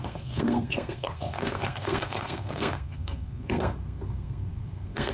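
Thin plastic meat tray and its film crinkling and crackling in irregular spurts as pork mince is pulled out and dropped into a bowl, with a quieter pause near the end before another loud crackle.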